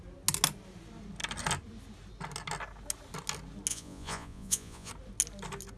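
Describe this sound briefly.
Plastic-headed metal key blanks clinking against each other and clacking on a wooden tabletop as they are handled and sorted.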